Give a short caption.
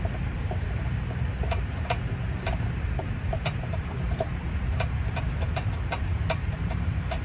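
Irregular small metallic clicks and ticks from hand work on a carburetor and its intake manifold as the manifold is unbolted from the engine, over a low steady hum.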